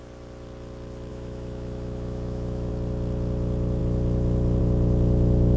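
Processed film static and noise run through analog delay and flanger effects, forming a hum of many steady tones over faint hiss. It swells steadily louder, with a fast even ripple.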